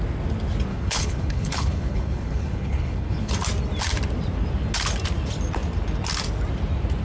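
Sharp clacks from an honor guard's drill on stone paving, coming singly and in pairs about eight times at irregular intervals, over a low steady rumble.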